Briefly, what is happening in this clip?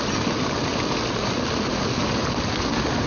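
Steady splashing of fountain jets falling into a shallow basin, with a dog wading through the water.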